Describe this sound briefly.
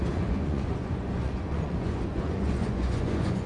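Loaded flatcars of a Norfolk Southern freight train rolling past at a grade crossing: a steady rumble of steel wheels with a running clickety-clack over the rail joints and crossing.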